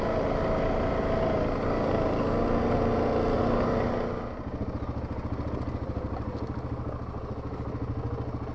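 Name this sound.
ATV engine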